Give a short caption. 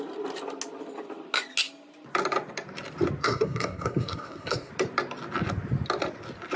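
Hand tools working hinge screws out of a wooden cabinet door: a screwdriver and pliers on small metal screws and a hinge, making an irregular run of small metallic clicks and scrapes with a few sharper knocks.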